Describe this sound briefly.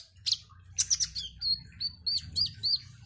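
Caged male kolibri ninja sunbird singing nonstop: a busy, rambling stream of high-pitched chirps, fast trills and short whistles, with quick rising and falling slurs.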